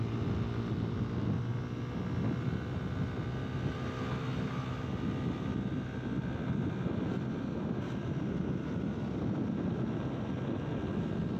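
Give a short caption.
Yamaha Aerox scooter's single-cylinder engine, bored out to 190 cc, running steadily under load while climbing a hill.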